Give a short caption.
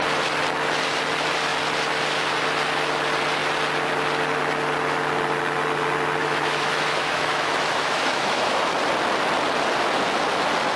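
Steady drone of a small aircraft's engine in flight, a constant hum under heavy wind rush over the microphone.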